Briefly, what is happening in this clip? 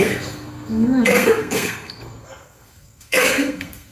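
A woman eating very spicy seblak noodles with chopsticks: about six short, sharp, breathy bursts of slurping and coughing, the spice catching in her throat.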